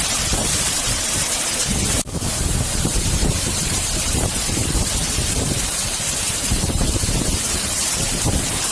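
Waterfall plunging onto rocks close by: a loud, steady rush of falling and churning water. It cuts out for an instant about two seconds in.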